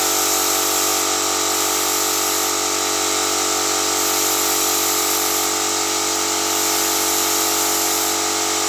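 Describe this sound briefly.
Paint spray gun in use: a steady machine hum from the air supply, with a continuous hiss of air and paint spraying.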